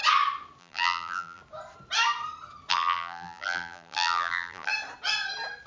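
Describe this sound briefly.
Australian Shepherd puppies yipping in play.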